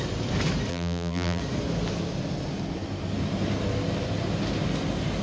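Steady low rumble of a bus's engine and running gear heard from inside the passenger cabin, with a few short rattles and knocks from the bodywork.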